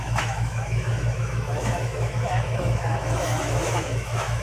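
A fishing boat's diesel engine running steadily, with an even low pulse several times a second.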